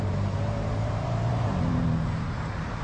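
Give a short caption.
Downtown street traffic: a steady hum of cars and engines.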